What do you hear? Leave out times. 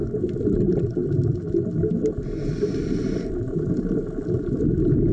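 Scuba diver breathing through a regulator underwater: a low churning rumble of exhaled bubbles.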